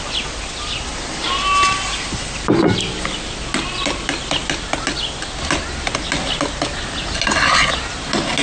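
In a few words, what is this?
dishes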